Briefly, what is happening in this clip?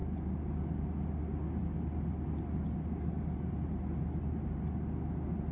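Steady cabin noise of a jet airliner in flight: the engines and the air rushing past the fuselage heard from a window seat, a constant deep rush with a low hum.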